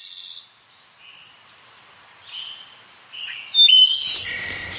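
Forest birds calling: a short buzzy trill at the start, then scattered whistled chirps, the loudest about four seconds in, when a faint hiss of outdoor ambience comes in.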